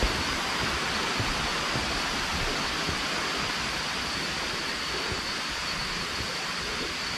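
Waterfall cascades rushing as a steady, even hiss of water, with a thin steady high tone above it.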